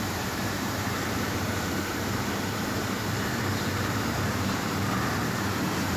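Dairy processing plant machinery running with a steady low hum and an even whirring noise.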